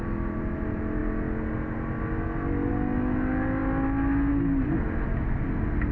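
Lamborghini engine accelerating hard, heard from inside the cabin, its note rising steadily for nearly five seconds and then dropping abruptly before it holds steady.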